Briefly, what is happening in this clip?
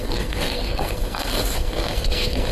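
Close-miked chewing and mouth sounds of someone eating smoked pork belly wrapped in a fresh leaf: irregular wet smacks and clicks, with leaf crinkling as the next bite is wrapped by hand.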